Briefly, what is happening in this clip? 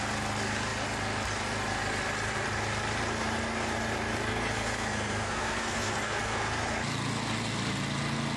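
An engine running steadily.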